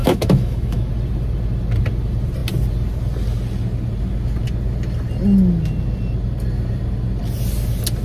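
Car running at a standstill, a steady low hum heard from inside the cabin, with two sharp clicks in quick succession under half a second in. About five seconds in there is a brief falling voice-like sound.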